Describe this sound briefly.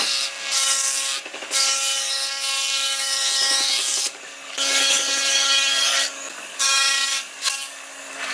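Jointer planing wooden boards: the machine's steady hum with the rasping cut of the cutter head, pass after pass, broken by short pauses between boards.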